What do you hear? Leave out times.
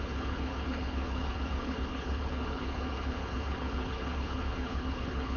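Steady cabin hum inside a stationary Jaguar I-PACE electric car: an even, fan-like hiss over a low rumble, with a faint steady tone and no engine note.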